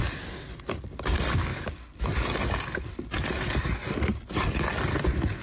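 A hand rummaging through loose small white beads in a cardboard box: the beads rattle and shift in irregular surges, with the hand brushing the cardboard.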